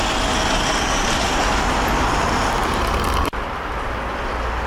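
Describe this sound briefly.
Märklin three-rail model train running on the layout: a steady whir and rumble of the wheels on the track.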